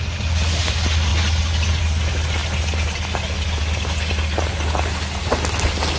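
Water splashing steadily as it spills from a raised basin into a small pond, over a low steady hum.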